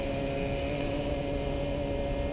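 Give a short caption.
Racing Solex moped's small two-stroke engine held at high revs, with wind noise on the microphone.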